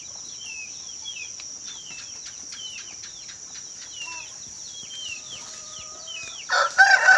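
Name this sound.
rooster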